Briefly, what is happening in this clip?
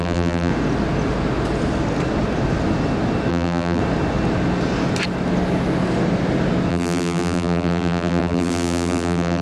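Freight train cars rolling past on the rails, a steady rumble with a low hum.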